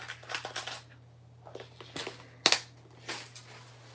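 Small metal parts clicking and rattling as a parts box of knife pocket clips is rummaged through, with one sharp, louder click about two-thirds of the way in.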